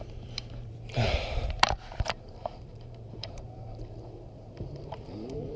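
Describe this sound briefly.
Hands and boots on the rungs of a rusty steel ladder during a climb: a run of light clicks and knocks over a steady low rumble.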